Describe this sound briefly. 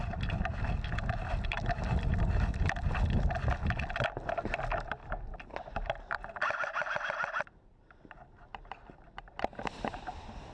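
Airsoft guns firing during close-quarters play: rapid sharp clicks and shots over a clatter of movement and gear.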